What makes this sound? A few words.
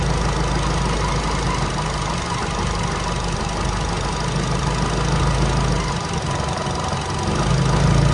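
car engine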